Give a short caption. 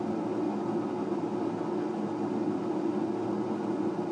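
Cosori 5.5-litre air fryer starting up on its fries programme.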